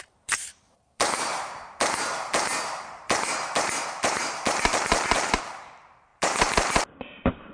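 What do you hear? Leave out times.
Stag 15 AR-15 rifle in 5.56 firing a 60-round drum of mostly Wolf steel-case ammunition as fast as the semi-automatic trigger allows, a mag dump. Fast strings of shots come first.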